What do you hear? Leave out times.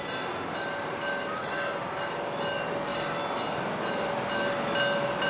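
DRG class 24 steam locomotive 24 009 working a goods train past.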